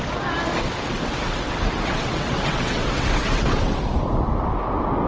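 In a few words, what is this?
wind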